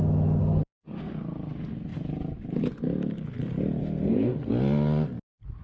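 Honda CRF450R dirt bike's 450 cc single-cylinder four-stroke engine running, first at a short steady idle, then revved up and down in a string of throttle blips. The sound cuts off abruptly a few times.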